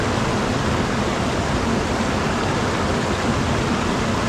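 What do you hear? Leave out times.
Steady rushing of a fast whitewater mountain river pouring over rocks.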